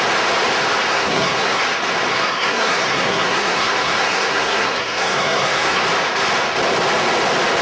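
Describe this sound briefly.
Dense, continuous barrage of firecrackers and fireworks, blurring into a loud, steady roar of noise with little let-up.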